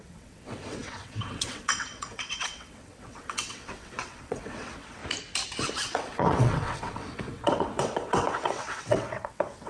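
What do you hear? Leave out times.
Scattered light metallic clicks and clinks of piston, wrist pin and clip-installation tool being handled while a wrist-pin retaining clip is worked into a piston.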